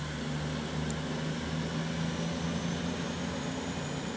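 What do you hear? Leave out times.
V/Line VLocity diesel multiple unit pulling away.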